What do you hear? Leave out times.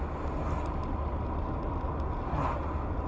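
Steady engine and road noise of a moving car, heard from inside the cabin through a dashcam's microphone, with a thin steady whine above it.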